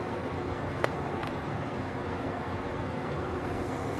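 Steady background hiss and low rumble, with a couple of light plastic clicks about a second in as the clear protective film on a small plastic speaker is handled and peeled.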